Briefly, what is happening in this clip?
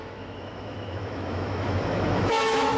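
Locomotive horn sounding two blasts.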